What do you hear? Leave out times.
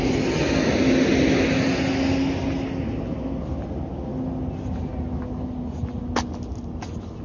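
A car driving past.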